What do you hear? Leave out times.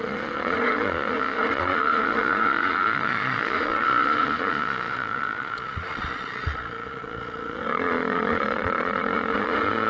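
Motocross bike engines revving hard and easing off as they ride the track, the pitch climbing and dropping again and again.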